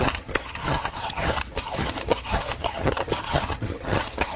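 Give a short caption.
Shaved ice being bitten and chewed close to a clip-on microphone: a dense, continuous run of crisp crunches and crackles.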